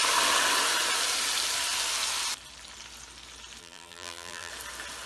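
Soaked rice and moong dal hitting hot oil in a steel pot, sizzling loudly. About two and a half seconds in the sizzle drops off abruptly to a softer frying hiss as a wooden spatula stirs the grains.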